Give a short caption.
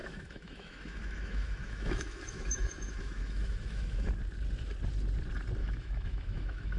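Mountain bike riding along a rough dirt singletrack, with scattered rattles and clicks from the bike over the uneven trail. Wind rumbles on the microphone.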